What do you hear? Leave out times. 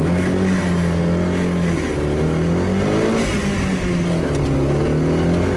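Renault 19's transplanted Mégane RS 2.0-litre turbocharged four-cylinder (F4R 774), heard inside the cabin, accelerating hard from a standing start.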